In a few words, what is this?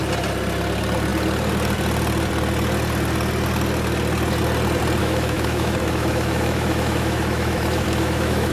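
tractor engine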